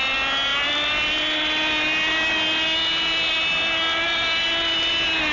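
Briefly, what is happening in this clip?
Cox .049 two-stroke glow engine of a tether model car running flat out with a high, steady buzz.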